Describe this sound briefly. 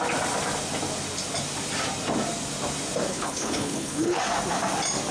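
Steam hissing steadily from a standing Bulleid Battle of Britain class Pacific steam locomotive, 34053 Sir Keith Park, leaking from around the cylinders, with a few short sharp knocks over it.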